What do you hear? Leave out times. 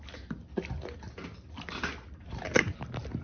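Norwegian Elkhound chewing a raw chicken leg, bone and meat crunching in irregular bites.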